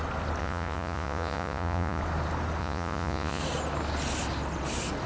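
Steady rushing of a fast-flowing river, with a constant low rumble underneath.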